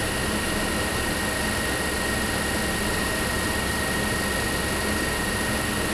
ventilation and heating system in the cellar of the house timmering.
also location of a video installation by Dominik Lejman during the biennale for international light art
Nordrhein-Westfalen, Deutschland, European Union